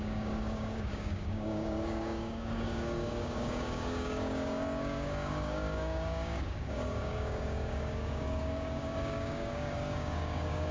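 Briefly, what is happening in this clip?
BMW M3 race car's engine heard from inside the cockpit, pulling hard through the gears with several upshifts.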